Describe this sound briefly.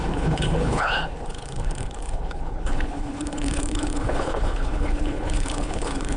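Fishing boat trolling under power.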